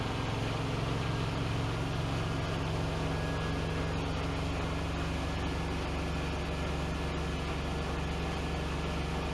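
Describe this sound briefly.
Miele W1 Classic WDB030 front-loading washing machine in its spin, running up to 1400 rpm.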